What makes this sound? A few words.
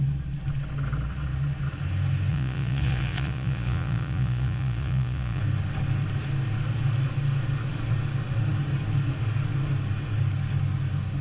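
engine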